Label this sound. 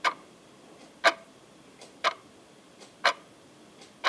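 clock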